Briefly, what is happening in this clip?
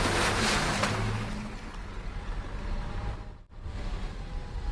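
Four-wheel-drive ute's engine running low and steady.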